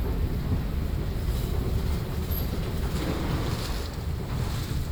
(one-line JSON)
{"date": "2011-09-10 15:42:00", "description": "wasstraat tankstation\ncar washing street tankstation", "latitude": "52.16", "longitude": "4.45", "altitude": "1", "timezone": "Europe/Amsterdam"}